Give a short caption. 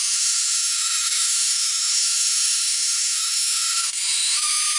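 Cordless drill spinning a 3-inch foam polishing pad against a car's door mirror.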